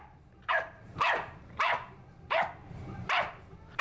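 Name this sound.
dog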